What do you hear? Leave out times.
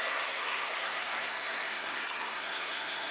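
Large arena crowd applauding.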